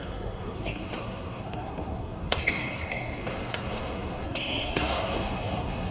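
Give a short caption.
Badminton rally: rackets strike the shuttlecock with sharp cracks.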